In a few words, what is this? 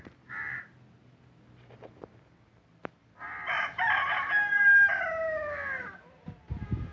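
rooster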